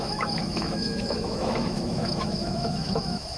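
Insects chirring steadily in a fast, pulsing high trill like crickets, with scattered light scuffs and clicks of footsteps in rubber slippers on dirt ground.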